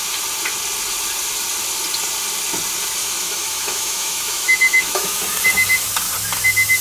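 Fries deep-frying in a closed Tefal Oleoclean Pro deep fryer, a steady bubbling hiss of hot oil. About four and a half seconds in, the fryer's timer starts beeping, three quick high beeps about once a second, signalling the frying time is up; a short knock comes just before the end.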